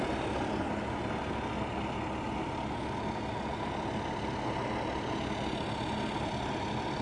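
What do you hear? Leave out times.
Portable hot-mix asphalt drum plant running, with its engine and lit drum burner making a steady, even mechanical noise.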